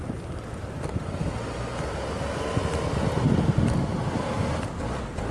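Wind buffeting the microphone in gusts, over a car's engine running and its tyres spinning in deep snow, with a faint rising whine from about halfway in.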